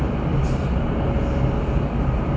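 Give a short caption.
Running noise inside a moving train: a steady low rumble of wheels on rails.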